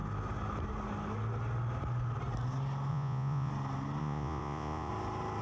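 Engine of a speedboat towing a banana boat, running hard at speed; its pitch rises about a second in and eases off near the end, over a steady rush of wind and water.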